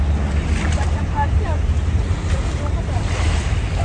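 Steady low wind rumble on the microphone, with faint voices in the background.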